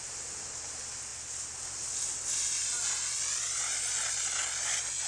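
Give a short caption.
Pressurised FEM-12 SC extinguishing agent hissing from a spray wand onto a burning titanium powder fire, with steam coming off the hot metal.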